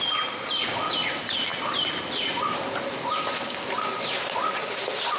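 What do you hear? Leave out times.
Wet plantation ambience after rain.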